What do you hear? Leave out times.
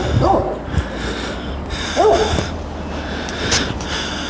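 Footsteps in snow at a steady walking pace. Over them, an animal in the distance calls.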